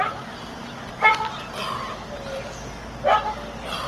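A dog barking a few short times, the loudest bark just over a second in.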